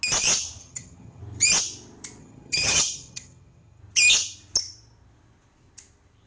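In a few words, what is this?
lovebird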